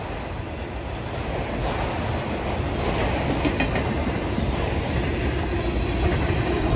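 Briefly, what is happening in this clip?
Freight cars rolling past on the rails.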